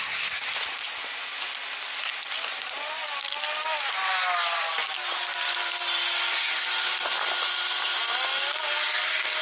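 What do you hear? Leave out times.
Freestyle scooter wheels rolling and scraping on a concrete sidewalk.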